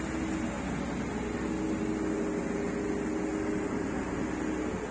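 A steady engine or machine hum with a couple of held tones, fading away near the end.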